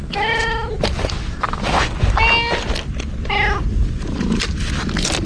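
A cat meowing three times in short calls, the second one higher-pitched.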